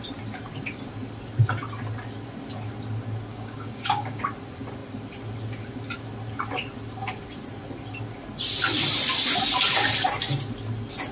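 Hands washing green leaves in a plastic basin of water in a steel sink: small splashes, drips and light knocks. About eight seconds in, water runs hard into the sink for about two seconds, then stops.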